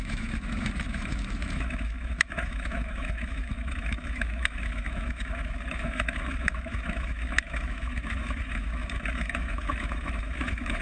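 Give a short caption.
Steady rumble of wind buffeting a bike-mounted camera's microphone, together with mountain bike tyres rolling and crunching over loose gravel.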